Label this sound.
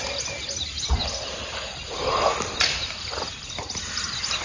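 elephant calf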